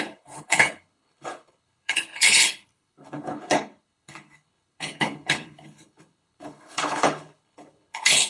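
Screwdrivers, pens and other small tools being dropped one by one into a small sheet-metal tool holder, clinking and clattering against its metal compartments in a series of short, irregular knocks.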